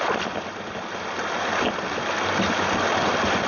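Rushing river water around a kayak, growing louder toward the end, with a few short sharp knocks.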